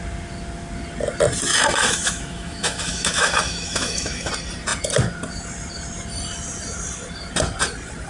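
Handling noise from a phone held low behind a car dashboard: a few clicks and rustles, loudest about one and a half seconds in and again about four and a half seconds in, over a faint steady tone.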